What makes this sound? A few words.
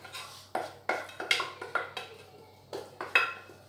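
cutlery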